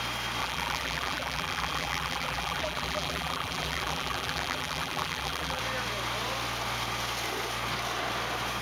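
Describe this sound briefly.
Fire apparatus engines running steadily in a loud, unbroken rumble, with faint, indistinct voices underneath.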